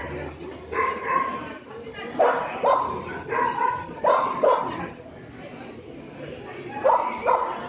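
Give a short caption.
A dog barking in short, sharp yips, about ten of them in clusters.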